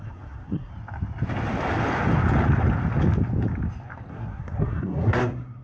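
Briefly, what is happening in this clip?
Diesel dump truck running after tipping a load of stone.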